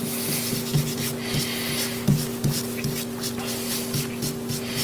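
Gloved fingertips rubbing quickly back and forth over a glass-backed kangaroo leather strop, working in a thin coat of emulsion: a run of soft, short rubbing strokes over a steady hum.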